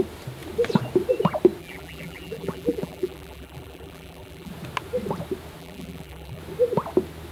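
Greater sage-grouse displaying on a lek: clusters of low, liquid popping from the males' inflated air sacs, coming every second or two, loudest about half a second in.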